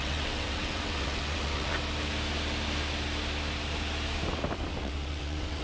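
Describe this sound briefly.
Cabin noise of a light single-engine propeller plane in flight: the piston engine and propeller drone steadily, with a strong deep hum, heard from inside the cockpit.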